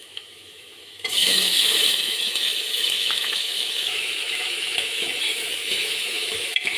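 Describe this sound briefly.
Sliced onions and green chillies sizzling loudly as they drop into hot oil in a metal pot, with a steel ladle scraping and knocking against the pot as they are stirred.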